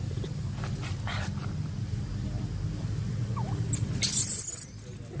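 A macaque giving a brief, loud, high-pitched squeal about four seconds in, over faint scattered rustles.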